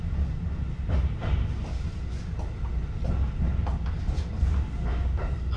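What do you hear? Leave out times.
JR Joban Line local commuter train heard from inside the car, running with a steady low rumble as it pulls in alongside a station platform, with a few faint clicks from the wheels and car.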